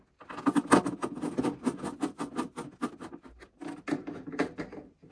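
Quick run of light clicks and scratches from small M3 machine screws and washers being handled and fitted into the cowl, several clicks a second.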